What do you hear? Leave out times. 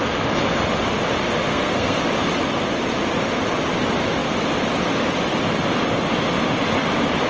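Heavy sea surf breaking and churning over a rocky volcanic shore, a steady rushing noise with wind buffeting the microphone.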